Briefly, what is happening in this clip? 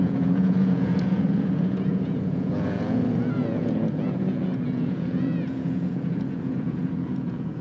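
Several Fiat race-car engines running hard together as a pack races on dirt, a dense, steady mix of engine notes.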